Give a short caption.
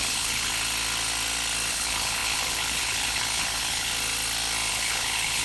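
Hilti cordless impact driver hammering steadily and without pause as it drives a 10-inch lag screw into a wood stump under heavy load.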